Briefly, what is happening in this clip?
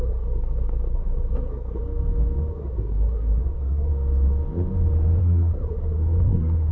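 Off-road vehicle engine running as it drives over rough ground, picked up as a loud, continuous low rumble by a camera mounted on the vehicle.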